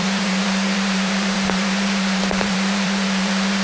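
A scanner receiving a VHF fire dispatch channel between announcements: steady radio hiss with a low steady hum under it, and two faint clicks near the middle.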